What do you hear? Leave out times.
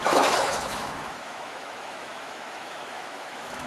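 Fast-flowing river water rushing and rippling past close by.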